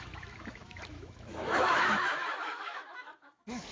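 A woman's breathy laughter, loudest about two seconds in, that cuts off abruptly, followed by a moment of dead silence.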